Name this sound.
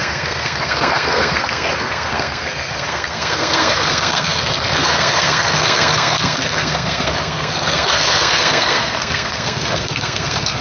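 waves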